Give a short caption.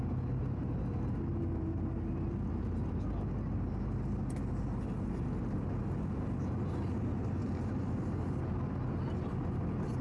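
Inside the cabin of an Airbus A220-300 on landing: steady airflow and Pratt & Whitney PW1500G engine noise.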